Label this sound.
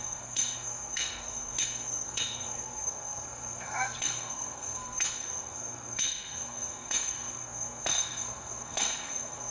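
hammer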